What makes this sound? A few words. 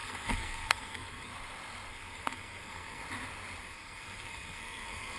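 surf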